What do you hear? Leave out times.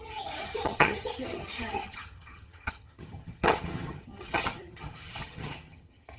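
Cardboard packaging and paper leaflets being handled and shuffled, with clicks and rustles throughout, while a child's voice babbles in the background.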